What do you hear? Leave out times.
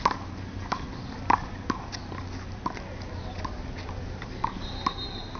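A small rubber handball struck by bare hands and rebounding off a concrete wall and court during a rally.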